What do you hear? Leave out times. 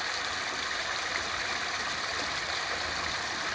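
Small meltwater waterfall running down a rocky slope, a steady sound of flowing and splashing water.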